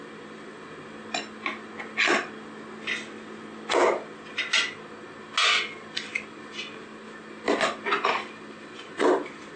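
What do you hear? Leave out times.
Steel parts handled on a slatted steel workbench: irregular clinks and knocks as a steel rod axle and a square steel tube are set down and moved.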